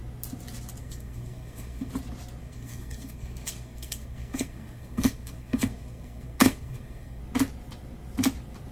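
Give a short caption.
Trading cards being handled and set down on a table.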